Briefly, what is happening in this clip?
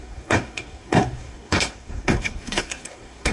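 Wood being chopped with a blade, cutting a pole in two.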